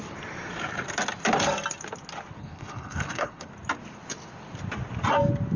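Rusted rocker-panel sheet steel and hardened body filler cracking and clattering as the cut-out section is pulled away by hand: a series of sharp knocks and cracks, the loudest about one and a half seconds in. The panel is rotten and stuffed with filler from an earlier botched repair.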